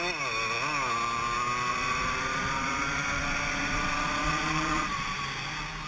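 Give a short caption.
Suzuki AX100's two-stroke single-cylinder engine, heard from on board, revving hard through the gears.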